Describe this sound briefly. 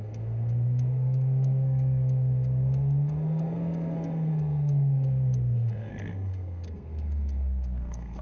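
A 2006 Suzuki Forenza's four-cylinder engine running fast in park.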